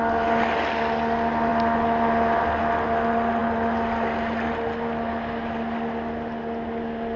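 Evinrude E-TEC 65 hp jet outboard running at speed, a steady engine drone with the rush of water thrown by the jet, growing slowly fainter as the boat moves away.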